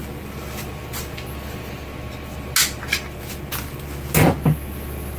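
A few sharp clicks and knocks of hard 3D-printed plastic parts and hand tools being picked up and set down on a wooden bench, the loudest about four seconds in, over a steady low hum.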